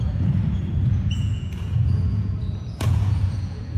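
Badminton rally on an indoor court: shoes squeak briefly on the sports-hall floor several times, and a racket hits the shuttlecock sharply about three seconds in, echoing in the hall over a steady low rumble.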